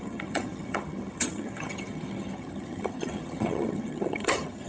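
Plastic housing of a Kärcher K7 pressure washer being handled and opened: about half a dozen sharp plastic clicks and knocks, the loudest near the end.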